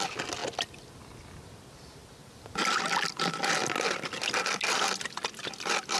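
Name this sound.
fish splashing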